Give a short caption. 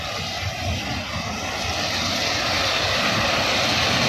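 Crushed-stone ballast pouring from the bottom discharge chutes of BOBYN hopper wagons onto the track as the train rolls slowly past, a continuous rushing rattle.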